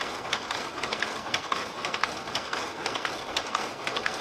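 Jacquard silk loom running: a dense mechanical clatter with sharper clacks about twice a second.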